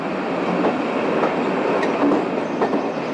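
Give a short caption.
Class 37 diesel locomotive's English Electric V12 engine working hard as the train pulls away and gathers speed, heard from an open carriage window, with the carriage wheels clicking over the rail joints.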